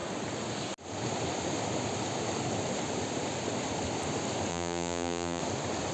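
Steady rush of a fast-flowing river's current. The sound cuts out for an instant about half a second in, then comes back slightly louder.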